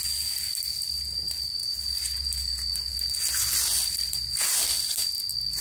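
A steady high-pitched insect drone, with dry leaves rustling and twigs crackling as hands work through the leaf litter; the rustling swells near the end, with a sharp snap just after five seconds.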